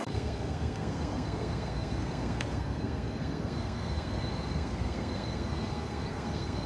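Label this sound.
rushing noise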